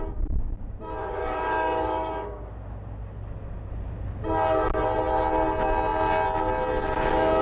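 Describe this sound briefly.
Wheeling & Lake Erie diesel locomotive's air horn sounding a chord of several notes.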